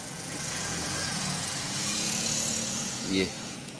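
A steady low drone with a hiss over it, swelling a little in the middle and easing near the end, with no clear clicks or knocks.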